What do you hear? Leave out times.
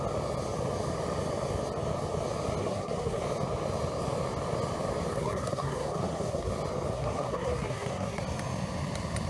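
Propane burner and air blower of a homemade foundry furnace running steadily, a dense even rush of flame and air with most of its weight low and middle in pitch.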